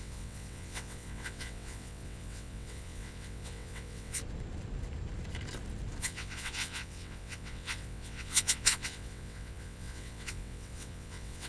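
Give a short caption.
Rolled and twisted paper strips being handled on a wooden desk: faint scattered rustles and taps.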